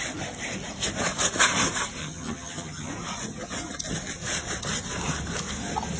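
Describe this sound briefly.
Straw bedding in a horse stall rustling and being rubbed, in irregular bursts with small crackles.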